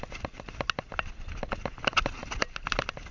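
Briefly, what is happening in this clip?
A GoPro camera rattling hard in its mount as a mountain bike rides over a bumpy dirt trail, a dense fast clatter of clicks and knocks.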